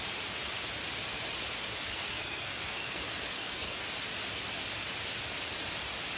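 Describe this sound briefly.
Steady, even rush of water from a waterfall's cascades.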